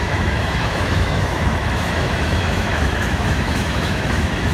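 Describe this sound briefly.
Loaded hopper and gondola cars of a Florida East Coast Railway freight train rolling past close by: a steady rumble of steel wheels on rail, with a thin high wheel squeal held under it.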